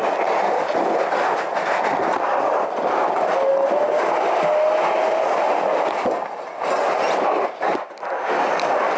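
Fire hose nozzle flowing a water stream into a burning room: a steady rushing hiss, dropping briefly twice near the end.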